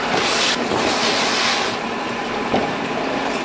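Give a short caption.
Ceramics-factory machinery running steadily: a constant mechanical hum with a few faint steady tones.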